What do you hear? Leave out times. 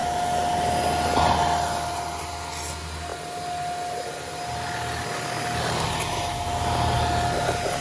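Monarc Charlie cordless stick vacuum running at its lowest power setting (level 1): a steady motor whine over a rushing of air.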